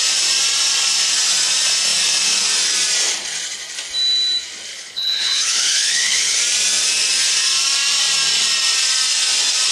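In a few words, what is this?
RC helicopter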